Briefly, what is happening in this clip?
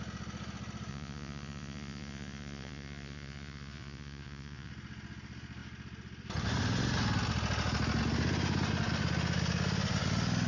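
American Landmaster Trail Wagon UTV engine running steadily as the vehicle drives along, pulling a log on a cargo carrier.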